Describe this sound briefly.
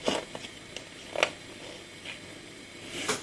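A handful of faint, irregular clicks and scrapes: a turtle's claws and shell on a hard wooden floor as it walks and is handled.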